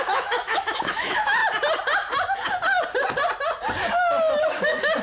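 Several people laughing loudly together, their laughs overlapping without a break.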